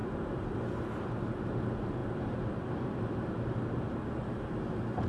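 Steady low drone of car cabin noise: engine and road noise heard from inside the car. A short click comes about four and a half seconds in.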